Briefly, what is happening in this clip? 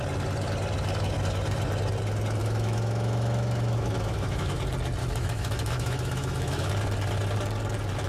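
Chevrolet 454 big-block V8 in an old motorhome, running on stale gasoline poured down the carburetor because mice chewed the fuel line.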